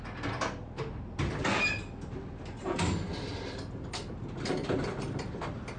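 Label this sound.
knocking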